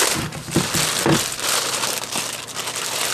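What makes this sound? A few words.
plastic bag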